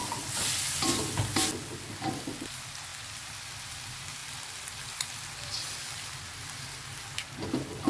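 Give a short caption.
Food sizzling in hot oil in a steel wok while a wooden spatula stirs and scrapes it. Short scrapes and knocks of the spatula against the pan come through the sizzle.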